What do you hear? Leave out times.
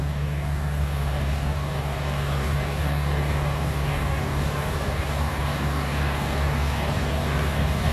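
Heavy diesel engine of a dump truck or bulldozer running with a deep, steady note.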